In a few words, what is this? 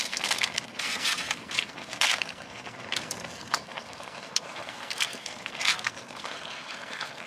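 boiling sauce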